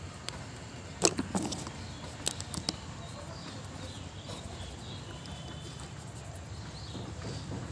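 Several sharp plastic clicks and taps from felt-tip markers, one loud click about a second in and a quick cluster of three a second later, as a marker is capped and another uncapped. A steady low hum of background noise runs underneath.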